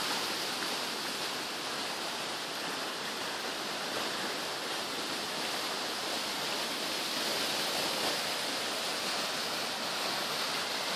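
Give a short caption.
Four Mile Creek in flood.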